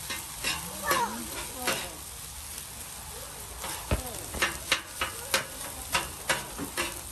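Fried rice sizzling on a flat-top griddle while two metal spatulas chop and toss it, clicking and scraping against the griddle plate. The spatula taps come more quickly in the second half.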